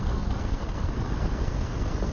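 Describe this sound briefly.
Steady rush of wind noise on the microphone over a Harley-Davidson Low Rider S's V-twin engine running at highway cruising speed.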